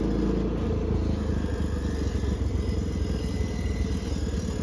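John Deere 210 garden tractor's 10-horsepower Kohler single-cylinder engine running steadily as the tractor drives across grass in second gear.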